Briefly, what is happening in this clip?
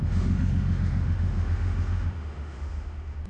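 Heavy military truck engine running with a low hum.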